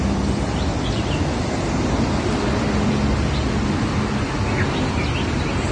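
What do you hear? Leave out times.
Steady splashing of water spilling over the tiered basins of a garden fountain into its pool, with a few faint, short bird chirps now and then.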